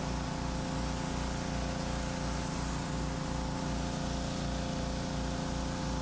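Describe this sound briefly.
Gas-engine pressure washers running steadily, with the hiss of high-pressure water spraying onto concrete.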